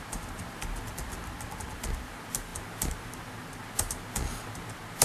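Typing on a computer keyboard: irregular single keystroke clicks, with one sharper click near the end.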